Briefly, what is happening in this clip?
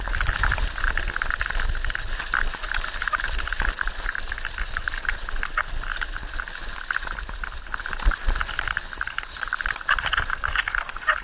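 Mountain bike rolling over a loose gravel dirt track.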